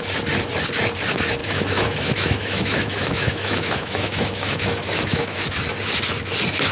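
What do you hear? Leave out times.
A fine sharpening stone held in an 87-degree side-edge file guide, stroked quickly back and forth in a steady rhythm along the steel side edge of a ski, rubbing and scraping. The strokes are the polishing stage after filing, meant to harden and shine up the edge.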